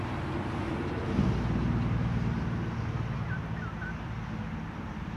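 Electric double-deck passenger train running away into the distance, a steady rumble of wheels on rail that slowly fades. A low hum comes in about one and a half seconds in, and a few short bird chirps are heard a little before the end.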